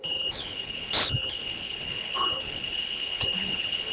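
A faint, steady high-pitched whine comes in suddenly as a microphone on the call opens, over a low hiss. Two brief scuffs can be heard, about a second in and again near the end.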